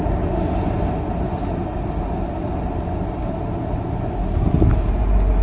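Steady low hum inside a car's cabin, with a louder low rumble from about four seconds in.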